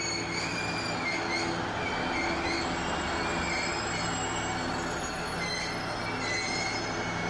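Train wheels squealing against the rails as a train rolls slowly through a station: several high, wavering whines over a steady low hum, thinning out near the end.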